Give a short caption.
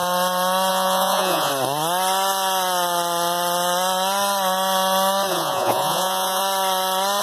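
Two-stroke chainsaw at full throttle ripping lengthwise through a large log.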